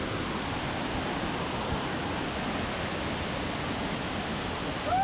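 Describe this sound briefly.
Steady rush of a waterfall in heavy, forceful flow.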